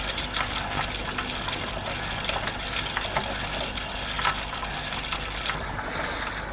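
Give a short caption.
Cyclist automaton's mechanism running: light, irregular clicks and rattles of its moving parts over a steady hiss.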